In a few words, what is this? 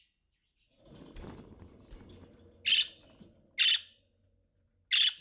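budgie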